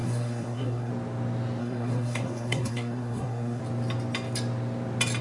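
Light metallic clinks and scrapes of a feeler gauge worked under a precision ground straight edge laid across a Ford 351M engine block's deck, checking it for flatness. The clinks come in scattered clusters from about two seconds in, over a steady low hum.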